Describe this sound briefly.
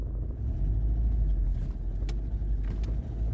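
Four-wheel-drive vehicle's engine running steadily at low revs while it sits almost still on a rocky trail.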